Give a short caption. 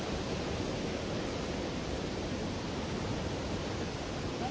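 Steady rushing of a fast-flowing mountain stream, an even roar of water with no breaks.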